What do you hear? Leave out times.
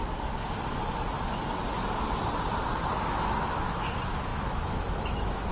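Road traffic on a city street: a steady mix of engines and tyre noise.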